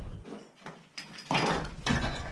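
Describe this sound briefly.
Demolition of a modern plaster-and-brick fireplace hood.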